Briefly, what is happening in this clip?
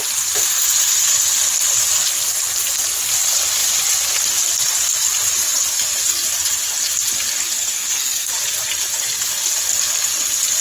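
Shrimp scampi sizzling in a frying pan: a steady, crackling sizzle of bubbling fat.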